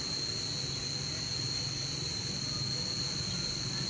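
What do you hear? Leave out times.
Steady outdoor background: a low hum under an even hiss, with constant thin high-pitched whines that do not change.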